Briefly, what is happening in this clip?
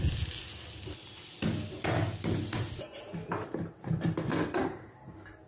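Clinks, knocks and scrapes of metal utensils against cooking pots.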